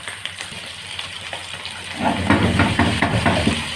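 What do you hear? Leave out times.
Hollowed zucchini frying lightly in oil in a grill pan, sizzling steadily, with clicks and scrapes of a plastic slotted spoon turning them.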